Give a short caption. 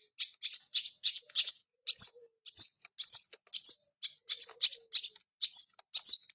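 Long-tailed shrike (pentet) calling without pause.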